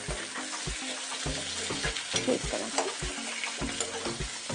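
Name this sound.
stir-frying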